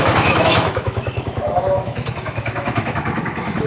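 Motorcycle engine running close by, its exhaust pulsing fast and evenly, loudest in the first second, with voices over it.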